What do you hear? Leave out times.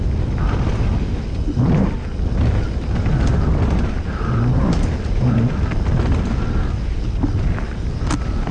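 Wind buffeting a helmet-mounted GoPro Session 5's microphone during a fast mountain-bike descent on a dirt trail, a heavy steady rumble. Scattered sharp knocks and rattles come from the bike running over rocks and roots.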